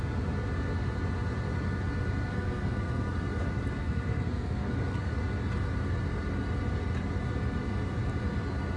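Steady drone of a fishing trawler's machinery: a deep rumble with a high, even whine on top.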